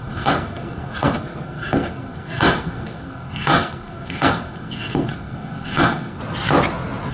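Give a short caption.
Kitchen knife slicing peeled chayote on a wooden cutting board.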